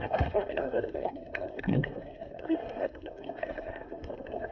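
Water gurgling and bubbling around a camera held underwater, with many small clicks and a few low knocks as the spearfisher moves and handles the spear.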